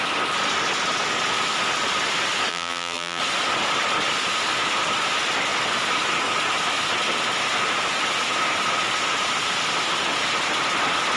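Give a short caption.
Drag-racing motorcycle engine through an open racing exhaust, running loud and held at a steady high speed.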